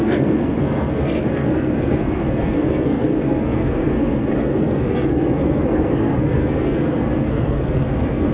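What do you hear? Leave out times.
Athens metro train running through a tunnel, heard from inside the carriage: a steady, loud rumble of wheels on rails and traction motors that builds slightly as the train goes on.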